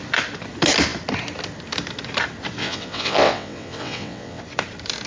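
Plastic Lego bricks clicking and rattling as fingers handle them and press them onto a brick build, with two sharper clicks, one about half a second in and one past the middle.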